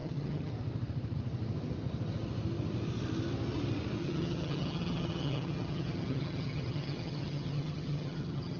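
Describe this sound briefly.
Steady low rumble of road traffic, with motor vehicle engines running close by.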